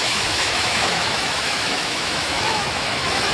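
A steady rushing noise with faint voices of a crowd in it.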